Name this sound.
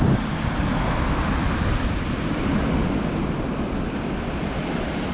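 ocean waves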